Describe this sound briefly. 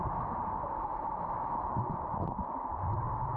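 Swimming pool heard through a submerged camera: a steady muffled hiss with irregular low rumbles and swishes of water moving around the microphone.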